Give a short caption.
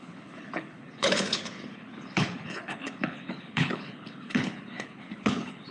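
A basketball bouncing on a concrete driveway: irregular sharp knocks, at times several quick bounces in a row as it is dribbled, with a few louder strikes between.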